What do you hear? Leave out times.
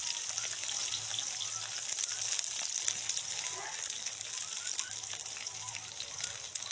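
Garlic, onion and just-added chopped green onions sizzling in hot oil in a metal wok.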